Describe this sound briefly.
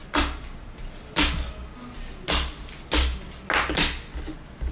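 Rigid plastic card toploaders clacking against one another as a stack of trading cards is flipped through by hand.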